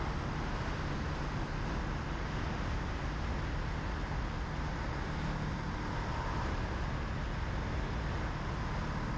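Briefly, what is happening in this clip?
Honda Rebel 500 motorcycle on the move, its parallel-twin engine running steadily under a constant rush of noise, with no change in pace.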